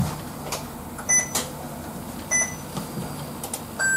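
Induction cooktop's control panel beeping as its touch keys are pressed: two short beeps about a second apart, then two more at a lower pitch near the end, with faint clicks in between.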